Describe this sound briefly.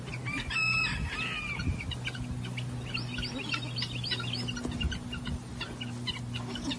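Farmyard birds: poultry clucking and many short, rapid chirps.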